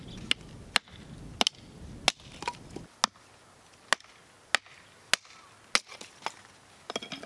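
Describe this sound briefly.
A hatchet chopping into a mimosa tree stump.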